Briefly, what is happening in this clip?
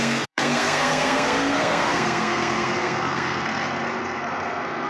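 Two drag-racing cars, a 1969 Camaro with a small-block Chevy V8 and a Chevy Nova, idling at the starting line.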